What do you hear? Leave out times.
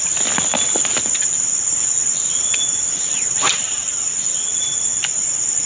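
Steady high-pitched drone of insects in tropical forest, with short chirps repeating over it and a few sharp clicks scattered through.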